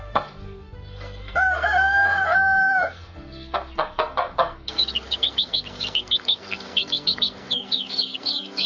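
A rooster crows once, about one and a half seconds in, one long call lasting a second and a half, with clucking before and after it. From about halfway on, a flock of chicks peeps rapidly and continuously.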